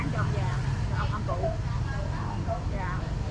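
An engine running steadily close by with a low hum, under faint, indistinct voices.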